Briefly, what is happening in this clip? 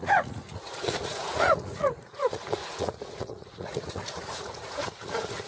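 Dog swimming, paddling through shallow sea water, with wind on the microphone.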